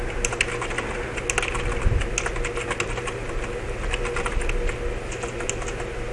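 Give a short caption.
Computer keyboard being typed on: quick, irregular key clicks in short runs, faint, over a low steady hum.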